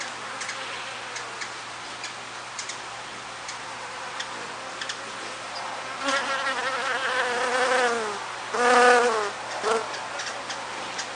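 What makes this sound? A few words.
flying insect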